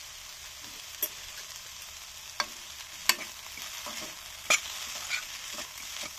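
Chopped mixed vegetables sizzling in a metal pan as they are stir-fried, with a steady hiss. The spatula knocks and scrapes against the pan about six times.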